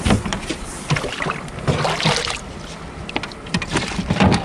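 Scattered knocks and rustling of a fish being handled on a plastic kayak: short taps and thuds on the hull and a plastic measuring board, a rustling patch about two seconds in, and the loudest thud near the end.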